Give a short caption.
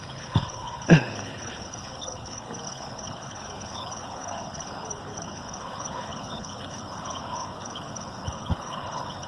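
Crickets chirping faintly and steadily in a near-silent night.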